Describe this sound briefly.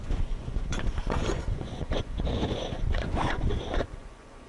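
Microphone handling noise as the microphone is positioned at a telephone.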